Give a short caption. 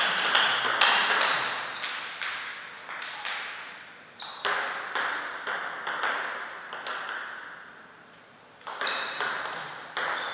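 Table tennis rallies: the ball clicks off the rackets and the table in quick back-and-forth exchanges, each hit ringing briefly. Several points are played, with short pauses between them.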